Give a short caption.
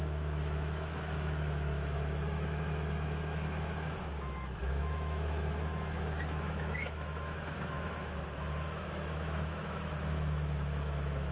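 John Deere 450H crawler bulldozer's diesel engine running hard under load.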